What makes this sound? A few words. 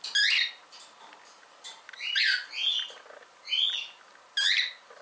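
cockatiel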